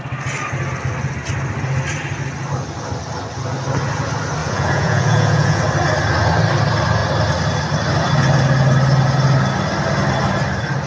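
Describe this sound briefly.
Motorcycle engine running steadily while riding through a concrete underpass.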